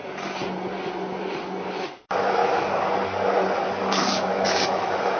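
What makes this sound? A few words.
immersion blender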